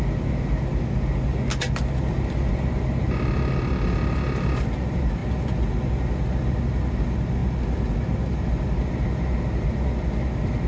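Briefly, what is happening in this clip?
Steady road and engine noise of a moving car, a constant low rumble.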